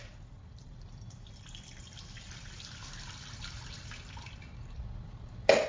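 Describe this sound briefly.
A small hammer striking a whole coconut to crack it open.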